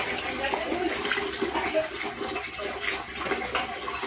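Water splashing and dripping as wet clothes are wrung out and sloshed by hand in a basin of soapy rinse water, a steady run of small irregular splashes.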